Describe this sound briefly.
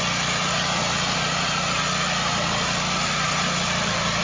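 The small engine of a walk-behind reaper-binder running steadily while the machine cuts rice and ties it into sheaves.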